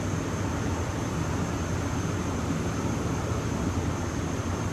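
A ferry under way at speed: a steady low drone from its engines with a thin high whine above it, mixed with the rushing of wind and churning wake water.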